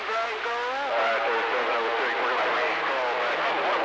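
A man's voice received over a CB radio, narrow and garbled, coming through the speaker over steady static hiss. The voice is clearest in the first second, then mostly static with faint traces of speech.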